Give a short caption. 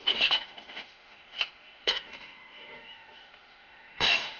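Hammer blows on steel.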